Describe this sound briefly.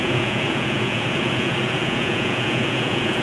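Steady rushing of air over a small camera mounted on a radio-controlled model glider in flight, an even noise with no change in level.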